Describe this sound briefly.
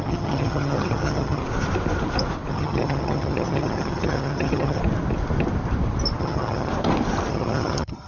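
Wind rumbling and buffeting on an action camera's microphone, a steady low noise with no voices over it.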